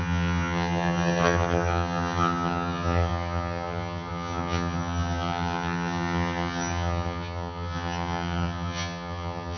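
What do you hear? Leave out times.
Honda CG 150 Titan motorcycle's single-cylinder four-stroke engine running as it is ridden slowly at low speed, the revs rising and falling. There are a few sharp clicks along the way.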